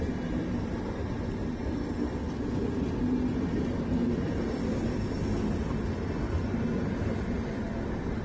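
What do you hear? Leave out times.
Indian Railways passenger train coaches rolling past, a steady low rumble of wheels on the rails.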